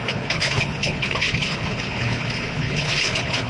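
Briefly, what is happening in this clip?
Scattered clicks and rustles from handling a paper-wrapped parcel on a counter, coming in small clusters, over a steady low hum.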